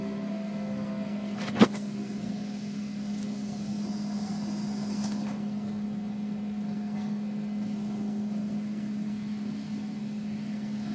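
Steady low hum inside the cabin of an Airbus A380 taxiing to the gate, with one sharp click about one and a half seconds in.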